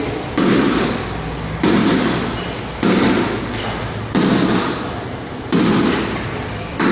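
A ball thrown hard against a wall in a large echoing hall during a throw-and-catch drill: six sharp impacts, about one every 1.3 seconds, each ringing out in the room before the next.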